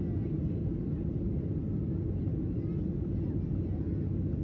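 Steady low roar of a Boeing 737 airliner's jet engines and airflow, heard inside the passenger cabin as the plane climbs after take-off.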